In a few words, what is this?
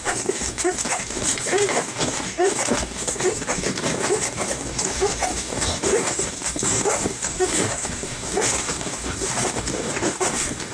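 puppy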